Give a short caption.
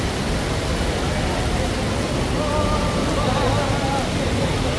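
Heavy rain falling steadily on a street.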